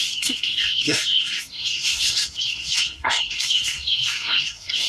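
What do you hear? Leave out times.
Small birds chirping busily and chickens clucking, a steady high chatter of many quick calls.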